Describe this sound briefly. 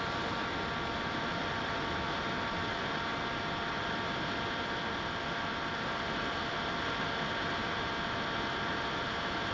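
Model airplane's motor and propeller heard from the onboard camera: a steady whine over rushing airflow noise.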